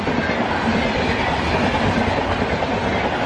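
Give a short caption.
WAP-7 electric locomotive and Duronto Express coaches passing at speed: a steady rush of wheel and rail noise with clickety-clack over the rail joints.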